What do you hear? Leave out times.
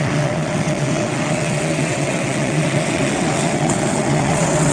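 V8 engines of a pack of dirt modified race cars running at racing speed, passing close by one after another.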